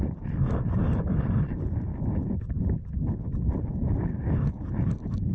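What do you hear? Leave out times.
Loud rumbling wind noise on a moving camera's microphone.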